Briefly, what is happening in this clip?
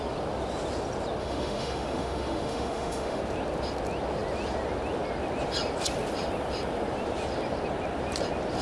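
Steady rush of a flowing river with faint bird chirps.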